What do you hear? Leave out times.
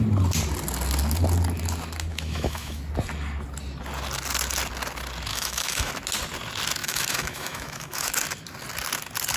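Small plastic clicks and rustles of a segmented twist-snake puzzle being turned joint by joint in the hands, with a few sharper clicks along the way.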